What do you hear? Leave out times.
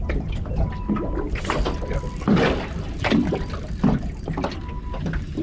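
Small fishing boat drifting, with water slapping against the hull and wind rumbling. Short knocks and handling sounds come and go.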